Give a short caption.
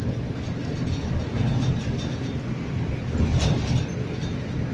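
Scania coach running on the road, heard from inside the cabin.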